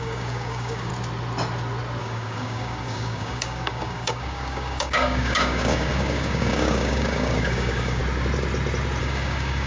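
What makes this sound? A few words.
machinery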